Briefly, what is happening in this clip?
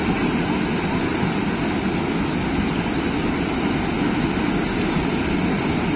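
Steady rushing of surf breaking on a sandy beach.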